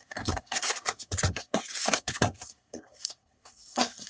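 Shiny-wrapped Fleer Ultra hockey card packs being handled and laid into piles on the table: a quick run of light taps and crinkles from the wrappers, thinning to a few ticks after about two and a half seconds.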